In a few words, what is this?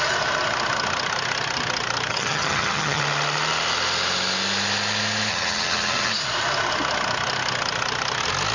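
diesel engine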